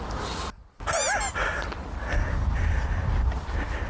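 A brief high-pitched squawking call, its pitch bending up and down, about a second in, followed by low steady outdoor ambience.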